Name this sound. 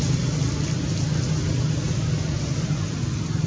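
vehicle engine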